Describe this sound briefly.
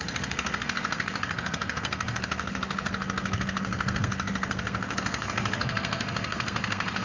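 Small wooden fishing boat engines running with a fast, steady knocking beat.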